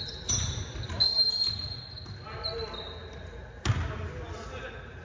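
A basketball bouncing and thudding on a hardwood gym floor, with the loudest bang about three and a half seconds in and ringing on in the big hall. Sneakers squeak in short high chirps on the floor in the first half.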